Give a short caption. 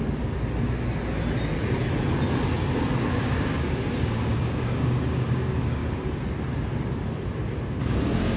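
Street traffic: a steady low engine rumble with motor scooters passing on the road.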